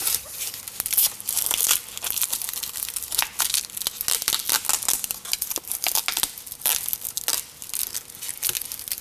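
Backing liner being peeled off a strip of 3M adhesive Velcro and the tape pressed into place, with irregular crackles and crinkles of the liner in several short bunches.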